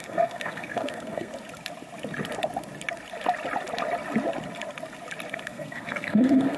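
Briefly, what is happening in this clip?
Sea water gurgling and sloshing around a swimmer.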